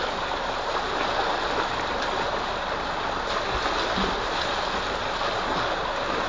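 Water gushing steadily from a pipe into a concrete tank, with splashing as men move about in the water.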